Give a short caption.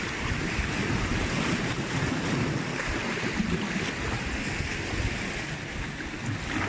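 Sea waves washing against shoreline rocks in a steady wash, with wind buffeting the microphone in an uneven low rumble.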